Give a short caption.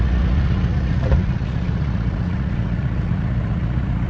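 A four-wheel-drive vehicle's engine running steadily at low revs.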